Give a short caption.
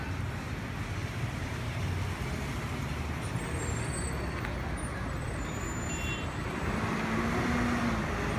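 City street traffic.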